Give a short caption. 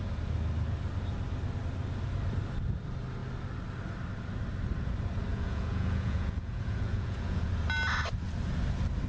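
Low, steady rumble of an approaching Florida East Coast Railway train's diesel locomotives, growing slightly.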